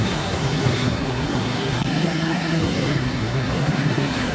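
Steady city street traffic noise, with faint voices mixed in.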